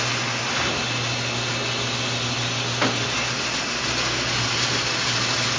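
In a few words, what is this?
printing press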